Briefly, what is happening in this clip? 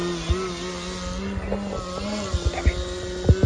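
Electric brushless motor (EF 4016T/500) and 15x8 propeller of an Extreme Flight 60-inch Laser RC aerobatic plane droning in flight.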